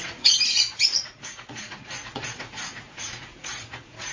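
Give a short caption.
Hand ratchet wrench clicking as a socket turns the exhaust pipe bolts on a Yamaha Aerox scooter, to loosen them.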